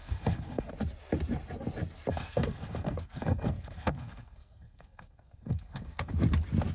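Scattered plastic clicks and knocks of an OBD2 scanner plug being fumbled against the diagnostic port under the dashboard as it is lined up and pushed in, with a short lull about two-thirds of the way through.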